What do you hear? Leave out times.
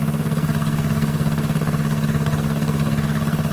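Predator single-cylinder go-kart engine idling steadily through a new 3-stage header pipe wrapped in a silicone header sock.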